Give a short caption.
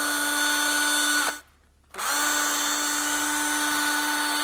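Makita cordless drill running at a steady speed with a small round cleaning attachment, scouring the bore of a cast-iron pump cover's seat to clean it before reassembly.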